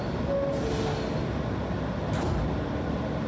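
New York City subway car's door-closing chime, two falling tones about half a second in. Then the sliding doors shut with a single loud thud about two and a half seconds in, over the steady hum of the stopped car.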